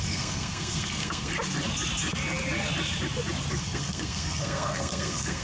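Newborn puppies suckling from their mother: a few soft clicks and small squeaky animal sounds over a steady low background rumble.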